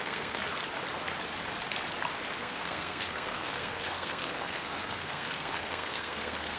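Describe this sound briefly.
Heavy rain falling steadily.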